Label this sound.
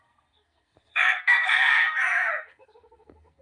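rooster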